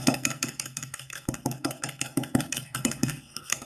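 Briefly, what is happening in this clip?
Metal teaspoon briskly whisking a sour cream, egg and ketchup mixture in a small ceramic cup, clicking rapidly and steadily against the cup's sides and bottom.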